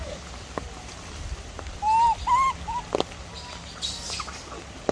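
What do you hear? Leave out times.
An animal calling in two phrases of three short hooting notes, each note rising and falling in pitch, with a few faint sharp ticks between them.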